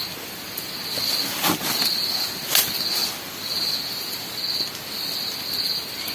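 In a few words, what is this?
insect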